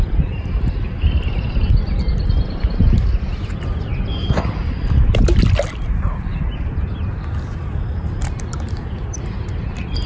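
Wind buffeting the microphone with a fluttering low rumble, while small birds chirp now and then. About four and a half seconds in there is a brief, louder rush of noise.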